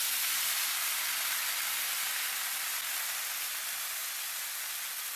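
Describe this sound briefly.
Thawed frozen corn sizzling with a loud, steady hiss on a hot flat-top griddle among onion and peppers: the wet kernels steaming on the steel as they hit the surface.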